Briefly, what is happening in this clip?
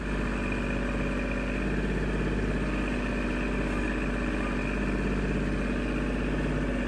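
Kubota L2501 compact tractor's three-cylinder diesel engine running steadily as the tractor grades dirt with its front loader.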